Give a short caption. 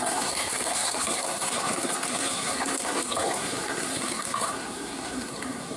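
Western-style flush toilet flushing.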